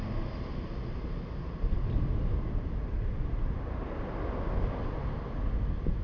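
Wind rushing over a head-worn GoPro's microphone while riding a bicycle, a steady low rumble that rises and falls.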